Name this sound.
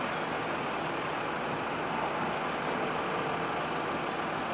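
bus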